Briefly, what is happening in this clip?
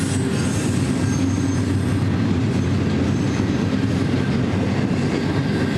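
Double-stack intermodal well cars rolling past at track side, a loud steady noise of steel wheels on rail. A faint high-pitched wheel squeal comes and goes.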